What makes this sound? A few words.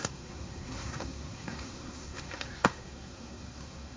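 disconnect switch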